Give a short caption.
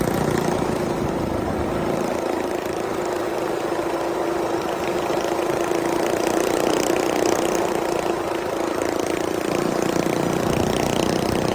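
Small single-cylinder four-stroke mini bike engine running while riding.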